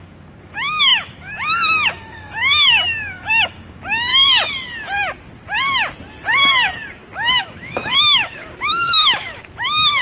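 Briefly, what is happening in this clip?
Newborn kittens mewing over and over, several at once, short high calls that rise and fall in pitch. They are calling for their mother out of hunger.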